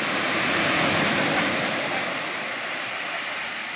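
A wave breaking along a gravel beach and washing up over the stones: a broad rush of surf that swells about a second in and then slowly fades as the water spreads out.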